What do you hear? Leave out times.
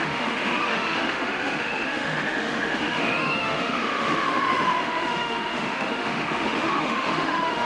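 Ambulance sirens wailing: several slow rising and falling tones overlapping one another, over a steady wash of crowd noise.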